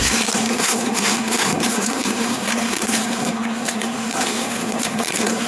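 Bubble wrap crinkling and crackling in irregular clicks as it is handled and pulled open to take out an album.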